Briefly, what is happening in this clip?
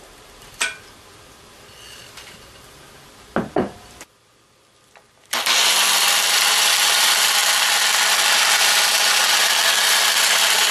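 Electric hand mixer beating warmed eggs and sugar in a glass bowl for a sponge cake: a few light clinks first.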